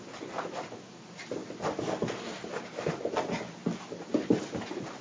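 Dog and cat scuffling while they play-fight: a faint, irregular patter of paws and claws with small knocks, busiest from about two seconds in.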